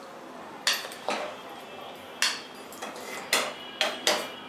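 A plastic spatula knocks and scrapes against a nonstick pan and a ceramic serving bowl as cooked greens are spooned from one into the other. It makes about eight short, uneven clinks, some with a brief ring.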